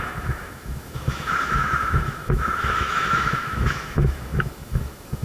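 Footsteps and gear and camera handling thumps as an airsoft player moves through an indoor course, with a hiss that comes and goes. A few sharp clicks come in the second half.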